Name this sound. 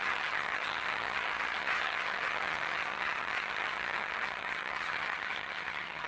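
applause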